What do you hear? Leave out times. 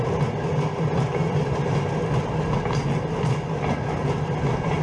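Pedal-powered rail bike's wheels rolling along old railway track: a steady rumble with occasional sharp clicks.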